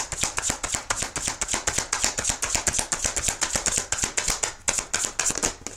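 Tarot deck being shuffled in the hands: a quick run of card-on-card flicks, about eight a second, that stops shortly before the end.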